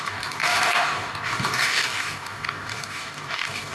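Small plastic zip-lock bags crinkling as they are handled, a few sharp crackles in the first second, then fainter scattered rustles.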